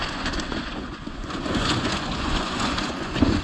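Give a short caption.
Dry cattail stalks rustling and crackling as someone pushes through them on foot, with many small snaps and brushes that never stop.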